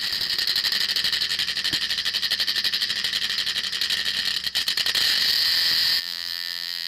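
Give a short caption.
Top Fuel nitro drag motorcycle engine running hard under throttle, loud and high-pitched.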